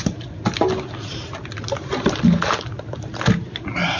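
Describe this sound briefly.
Handling noise as a bagged car amplifier is taken out of its cardboard box and set down: scattered clicks and knocks of cardboard and plastic, with stretches of rustling.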